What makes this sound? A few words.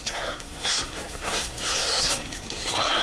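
chewing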